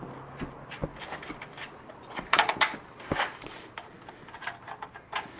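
Scattered light clicks and knocks from hands handling the tiller's metal handle bracket and its bolts, with a quick cluster of sharper metallic clinks about two seconds in.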